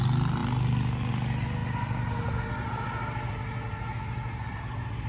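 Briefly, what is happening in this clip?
Chevrolet Avalanche Z71's V8 engine running as the truck reverses very slowly.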